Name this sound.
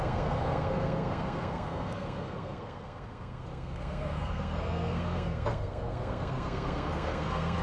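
ATV engine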